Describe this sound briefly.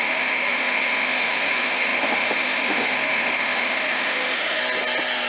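Swing-blade portable sawmill running: the small engine drives the circular blade through a log, with a steady engine note and the hiss of the cut.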